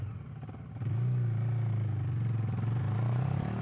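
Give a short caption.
Single-cylinder KTM RC sport bike engines revving hard at speed.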